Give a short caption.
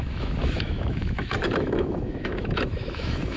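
Sea water sloshing and splashing around a camera held at the surface beside a kayak, with wind buffeting the microphone and many short splashes and knocks throughout.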